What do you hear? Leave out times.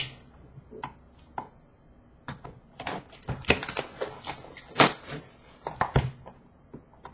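Trading-card packs being torn open and cards and box handled: crinkling of foil wrappers with sharp clicks and taps.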